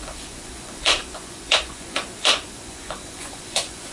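Several small, sharp clicks at irregular intervals over near silence, the loudest about a second in and again about two and a half seconds in.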